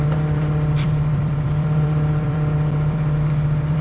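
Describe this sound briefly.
Bulk-waste truck's engine running steadily, a constant low hum with overtones, with a few light clicks and rattles.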